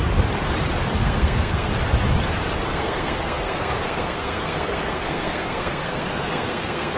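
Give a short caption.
Waterfall: a steady rush of falling water.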